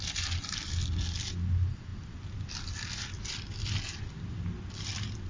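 Plastic bag crinkling and tearing as an Alexandrine parakeet bites and tugs at it with its beak, in three bouts of crackling: a long one at the start, another about two and a half seconds in, and a short one near the end.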